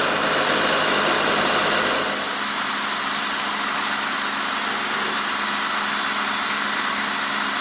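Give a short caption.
Fire trucks' engines idling, a continuous steady mechanical hum.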